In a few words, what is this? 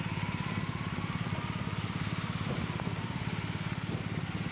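siren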